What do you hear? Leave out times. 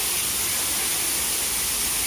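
Garden fountain: a sheet of water pouring over a stone ledge into a pool, a steady splashing with no breaks.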